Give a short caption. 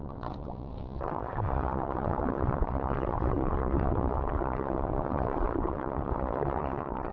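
Sea water lapping and splashing close to a surfboard-mounted action camera, with scattered short splashes of paddling.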